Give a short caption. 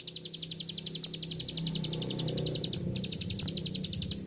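Caged ciblek sawah, a prinia, singing a long, very fast, high-pitched drill-like trill.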